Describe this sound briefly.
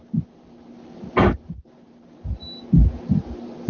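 Kitchen items being handled and set down on a counter: several short, soft thumps and two sharper knocks.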